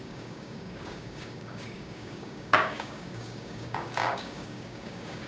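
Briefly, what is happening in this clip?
Spoons and craft supplies handled on tables.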